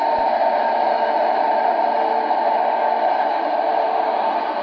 Sound effects > Vehicles
tram driving by3
Sound of a a tram drive by in Hervanta in December. Captured with the built-in microphone of the OnePlus Nord 4.
traffic, tram, track, field-recording